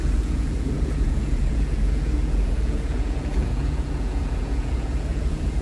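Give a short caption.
Scania R tractor unit's diesel engine idling steadily.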